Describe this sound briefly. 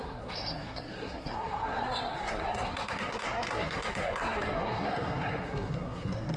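Basketball game sounds in a gym: a ball dribbled on the hardwood court, with indistinct voices of players and spectators calling out.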